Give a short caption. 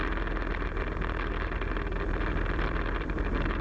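Small propeller aircraft in flight: the engine and propeller drone steadily with air rushing past, heard from inside the cockpit. A low, even hum under a broad rushing noise, with no change in pitch.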